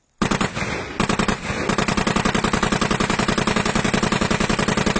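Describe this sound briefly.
7.62 mm Krinkov short-barrel rifle test-firing on full automatic.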